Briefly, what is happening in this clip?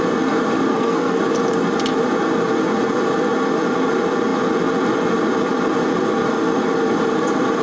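Steady hum of a laboratory fume hood's ventilation fan, with a few faint clicks of glassware and sample handling.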